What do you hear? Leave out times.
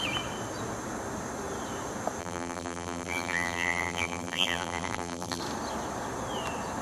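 Male common blackbird singing from a rooftop.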